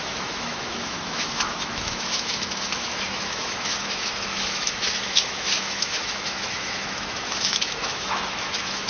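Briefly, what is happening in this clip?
Dry leaf litter and bamboo foliage rustling and crackling steadily, with scattered sharper clicks, as the puppies scamper and root through it.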